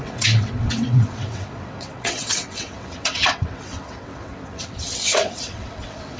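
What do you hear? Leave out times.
String mop being worked over wet ceramic floor tiles: a few brief swishing strokes.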